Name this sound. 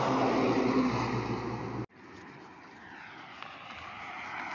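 truck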